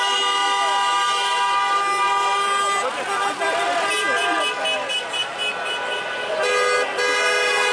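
Car horns held in long, steady blasts, several overlapping, sounding again about seven seconds in. Between the blasts, a crowd shouts and chants.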